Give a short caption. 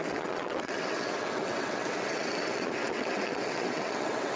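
Mississippi River ferry's engines droning steadily underway, a low multi-toned hum under a constant rush of noise.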